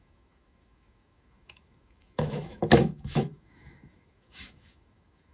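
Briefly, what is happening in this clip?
Small metal scissors snipping thin felt.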